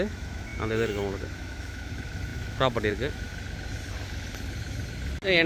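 A man talking in short, broken phrases with long pauses, over a steady low rumble and a faint, steady high whine.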